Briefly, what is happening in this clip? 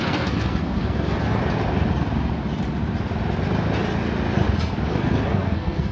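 Motorcycle engine running steadily at low speed.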